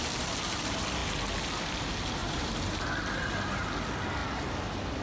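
Steady outdoor background noise: an even hiss whose highest part thins out about two seconds in.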